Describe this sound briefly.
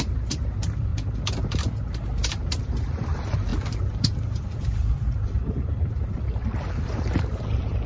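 Wind rumbling on the microphone and sea noise aboard a fishing boat, steady throughout.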